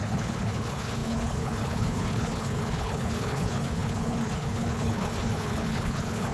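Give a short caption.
Fire bulldozer's diesel engine running steadily, heard from inside the operator's cab, with a constant low hum and unchanging pitch.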